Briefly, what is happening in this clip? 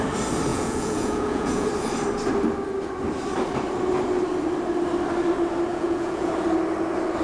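Moscow Metro train heard from inside the car, running through the tunnel with a steady rumble, a few sharp clacks over rail joints early on, and stretches of high wheel squeal.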